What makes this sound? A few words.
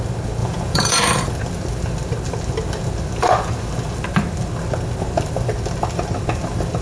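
seasoning shaker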